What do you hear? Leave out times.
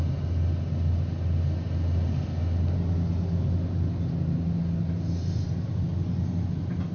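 Caterpillar excavator's diesel engine running steadily under working load, a continuous low drone.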